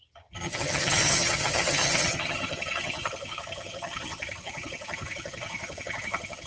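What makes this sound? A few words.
sewing machine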